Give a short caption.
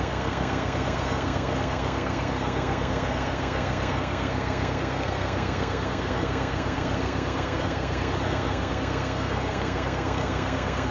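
Kubota DC-93 combine harvester's diesel engine running steadily.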